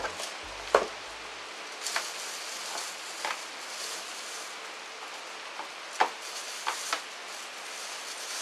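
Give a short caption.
Plastic wrapping crinkling and rustling as a power drill is unwrapped and handled.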